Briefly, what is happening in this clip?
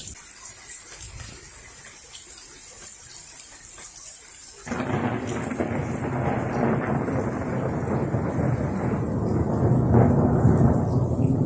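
Steady rain hiss with scattered drips.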